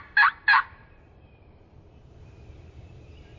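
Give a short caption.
Hen turkey yelps made close by on a hand-held turkey call.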